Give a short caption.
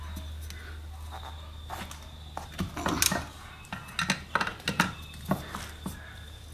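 Socket ratchet clicking and steel clinking as the nuts on a motorcycle's rear sprocket are tightened. Scattered clicks come through.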